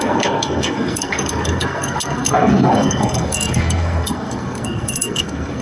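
Street sound at a bus stop: a steady low traffic hum with a quick run of small clicks and rattles close to the microphone.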